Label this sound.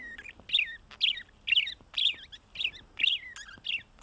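budgerigar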